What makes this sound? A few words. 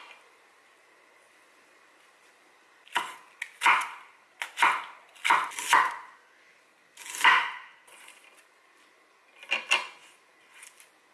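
knife chopping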